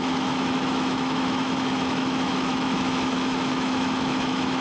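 Fire engine running steadily: an unbroken engine drone with a strong constant hum under it.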